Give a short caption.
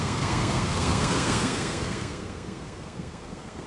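Ocean waves.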